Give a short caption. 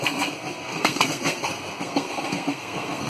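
Passenger train running at speed, heard from inside a carriage: a steady rumble of wheels on the rails with an irregular clatter over the track.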